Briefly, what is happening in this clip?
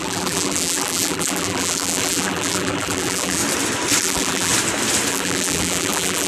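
Cotton suit fabric rustling as pieces are unfolded and spread one over another by hand, with irregular crisp swishes.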